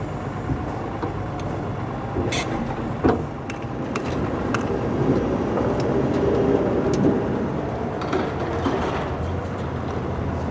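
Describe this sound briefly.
Forklift engine running as the forklift drives up and moves alongside the flatbed trailer.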